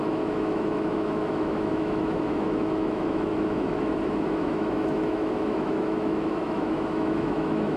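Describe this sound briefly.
A 2017 Jeep Renegade Trailhawk's four-cylinder engine droning steadily under the rumble of its tyres on a rough dirt and gravel road, at an even level throughout.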